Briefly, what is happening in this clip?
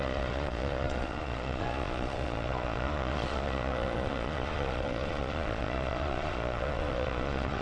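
Riding a motorcycle at road speed: a steady mix of engine, wind and road noise that does not let up.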